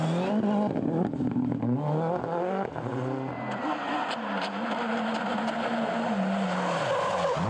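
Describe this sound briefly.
Rally cars, among them a Ford Fiesta RRC and a Mitsubishi Lancer Evolution IX, passing one after another while accelerating hard: turbocharged four-cylinder engines revving up through the gears, the pitch dropping sharply at each upshift.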